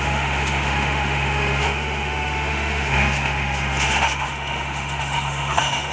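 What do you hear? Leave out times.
Small Komatsu crawler bulldozer's diesel engine running steadily under load, with its steel tracks clanking and rattling as it moves.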